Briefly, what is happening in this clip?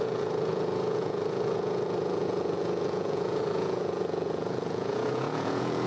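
Dirt bike engine running while riding, its pitch rising and falling several times as the throttle opens and closes, recorded close up from a phone mounted on the front of the bike.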